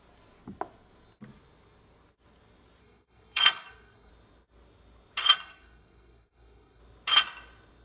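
Three sharp clinks about two seconds apart, each ringing briefly, after two faint knocks about half a second in.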